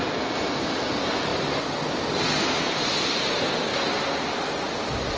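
Steady rushing roar of forge-shop machinery, with no hammer or press blows. A deeper low rumble joins about four and a half seconds in.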